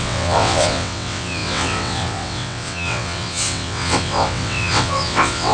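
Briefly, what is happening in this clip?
Kitchen knife slicing eggplant on a wooden chopping board, scattered sharp taps of the blade on the wood.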